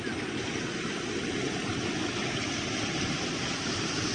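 Shallow creek water rushing and churning over rocks close to the microphone: a steady, deep rush with no letup.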